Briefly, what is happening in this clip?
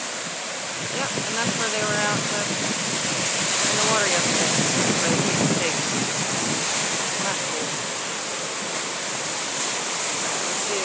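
Ocean surf washing onto a sandy beach, with wind rushing over the microphone.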